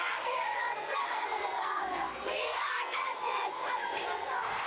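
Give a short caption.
A crowd of schoolchildren shouting together in protest, many voices at once without a break.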